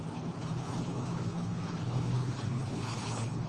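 A steady low mechanical hum, like an engine running, swelling slightly in the middle.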